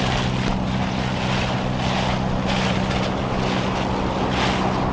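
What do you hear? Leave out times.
Thin green plastic tarp (a 100-yen leisure sheet) crackling and rustling in irregular bursts as it is unfolded and spread over a small dome tent, over a steady low engine hum.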